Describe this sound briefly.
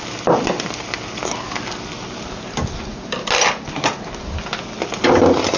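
Beaten eggs frying in grapeseed oil in a frying pan: a steady sizzle with many small crackles and pops. A few louder clicks and spits stand out.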